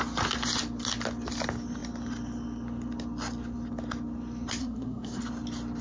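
Glossy catalogue pages being handled and turned: paper rustling with a scatter of sharp crinkles and taps, busiest in the first couple of seconds, over a steady low hum.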